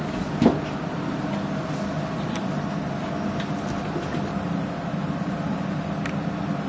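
A steady low hum, with one sharp thump about half a second in and a few fainter knocks after it, from two cats wrestling and chasing on a carpeted floor.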